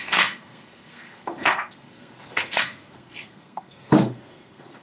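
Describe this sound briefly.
Handling noise: about ten short rustles and knocks at irregular intervals, as things are moved about close to the microphone.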